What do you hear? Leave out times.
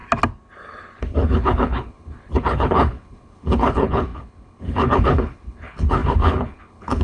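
Kitchen knife cutting cooked bacon on a cutting board.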